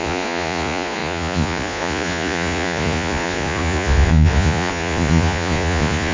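Shallow, fast-flowing river rushing over rocks: a steady hiss of running water, with uneven low rumbles, the strongest a little under four and a half seconds in.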